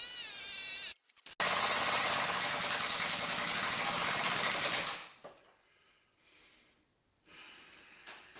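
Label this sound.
hydraulic press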